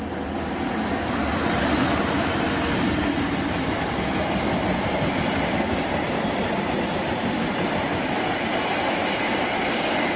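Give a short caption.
Class 92 electric locomotive passing at speed at the head of a long freight train.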